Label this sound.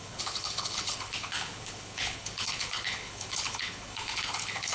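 keyboard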